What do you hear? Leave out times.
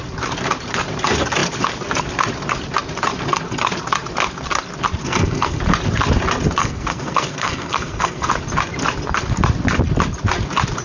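Welsh pony's shod hooves clip-clopping on a tarmac lane in a quick, even rhythm as it pulls a carriage.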